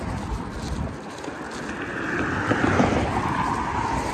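A car passes by on the road, growing louder to a peak about three seconds in and then fading, its pitch dropping as it goes by. Wind buffets the microphone throughout.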